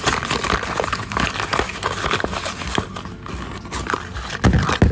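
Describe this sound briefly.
Plastic wrap crinkling and a small cardboard blind box being handled and opened.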